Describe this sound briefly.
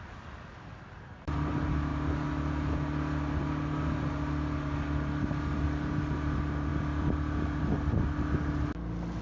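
A small boat's outboard motor running.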